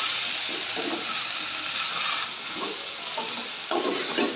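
Chopped vegetables sizzling faintly in oil and masala in an earthenware pot while a wooden-handled spatula stirs them, with a few light scrapes against the pot about three and a half seconds in.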